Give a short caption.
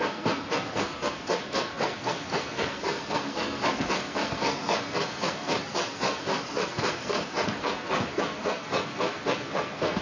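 GWR Manor class 4-6-0 steam locomotive 7802 Bradley Manor hauling a train.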